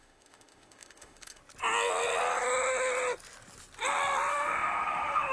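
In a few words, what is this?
human scream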